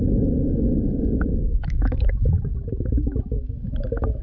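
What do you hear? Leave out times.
Sea water sloshing and gurgling around a camera going under the surface and back up.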